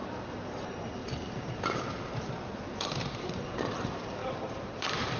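Badminton rackets striking the shuttlecock in a doubles rally: four sharp hits about a second apart, the last the loudest.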